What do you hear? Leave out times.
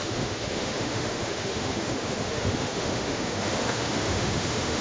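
Waterfall pouring down a rock face onto a stony streambed.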